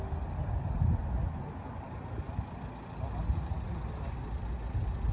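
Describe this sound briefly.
Street ambience: a steady low rumble of traffic with an even background hiss.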